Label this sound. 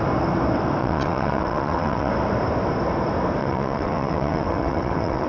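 jet airliner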